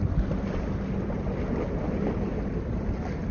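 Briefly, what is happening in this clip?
Steady wind rumbling on the microphone over the wash of sea waves against the rocks.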